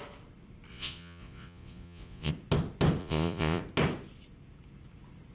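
Hammer nailing a faux-stone cladding panel to a sheathed wall: a few separate knocks, then a run of six quick blows, about three a second.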